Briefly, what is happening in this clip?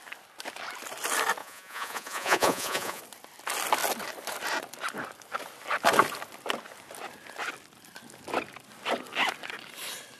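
Irregular crunching, rustling and snapping as wood is fed into a campfire and boots shift on spruce boughs and snow.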